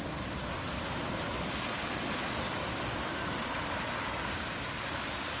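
Small sea waves breaking and washing up a sandy beach, a steady rush of surf.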